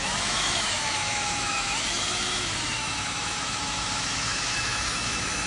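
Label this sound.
vacuum cleaner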